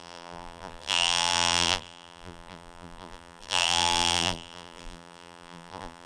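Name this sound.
drill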